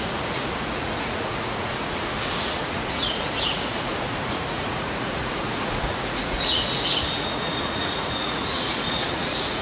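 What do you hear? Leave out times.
Several birds chirping and calling: short high notes and quick hooked calls in small runs of three or four.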